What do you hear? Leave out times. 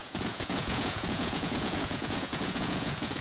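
Fireworks display: aerial shells bursting in rapid, dense salvos of bangs.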